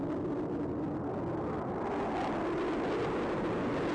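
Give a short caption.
F-35 fighters' jet engines running.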